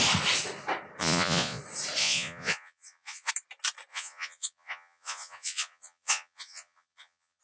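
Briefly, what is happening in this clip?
Fish tape and plastic-sheathed electrical house wire being pulled through a wall cavity, scraping and rubbing against the drywall and the outlet box.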